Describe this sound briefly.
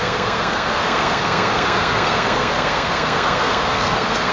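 Steady rushing background noise at an even level throughout, with no distinct events.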